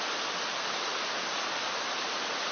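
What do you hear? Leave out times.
Steady rush of water from a rocky stream and waterfall.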